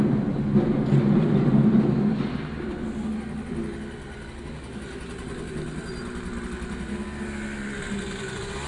Ln., Wanda Rd., Wanhua Dist., Taipei City - Walk outside the school
Walk outside the school, alley, traffic sound